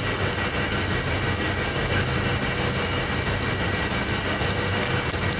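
Steady high-pitched pulsing trill of an insect, about five pulses a second, over a faint low hum.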